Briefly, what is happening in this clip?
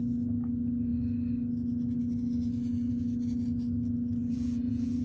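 Permanent marker drawing on craft foam in many short strokes, a faint scratchy rubbing, over a steady low hum that is louder than the strokes.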